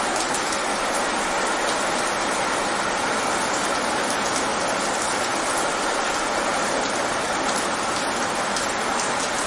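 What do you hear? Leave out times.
Rain falling fast on wet pavement.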